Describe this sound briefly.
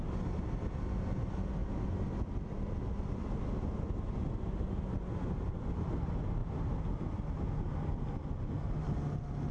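Kawasaki Zephyr's air-cooled inline-four engine running at steady cruising revs while riding, under heavy wind and road noise.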